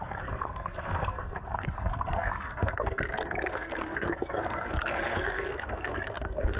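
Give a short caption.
Underwater noise picked up by a camera in its waterproof housing during a freedive. A few faint clicks and knocks come first.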